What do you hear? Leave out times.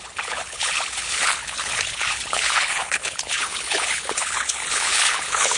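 Two people's feet wading through shallow muddy water, sloshing and splashing irregularly with each step.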